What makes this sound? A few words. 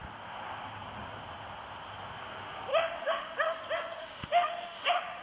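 dog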